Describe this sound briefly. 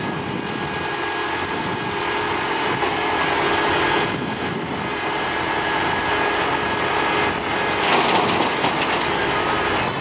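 TAFE tractor's diesel engine running steadily under load, driving the hydraulics of its tractor-mounted backhoe as it digs, with small swells in level.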